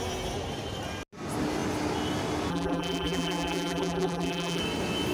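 Busy street traffic noise, a steady rumble with thin tones that come and go, cut off briefly about a second in.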